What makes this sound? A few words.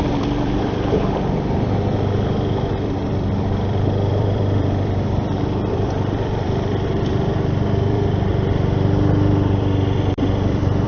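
trolling motor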